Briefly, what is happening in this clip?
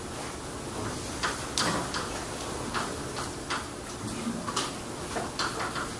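Chalk on a blackboard as equations are written: faint, irregular taps and short scratches.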